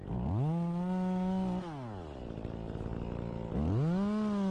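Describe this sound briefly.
Chainsaw idling.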